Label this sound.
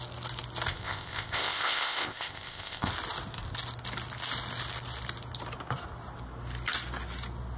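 plastic bag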